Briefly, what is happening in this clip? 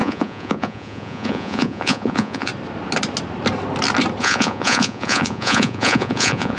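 Hand ratchet wrench clicking as it works a bolt.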